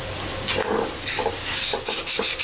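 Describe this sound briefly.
Hand lapping of an aluminium plate: a small scrap-aluminium block faced with 220-grit wet/dry sandpaper rubbed back and forth over the metal in quick, short strokes, with a few brief pauses.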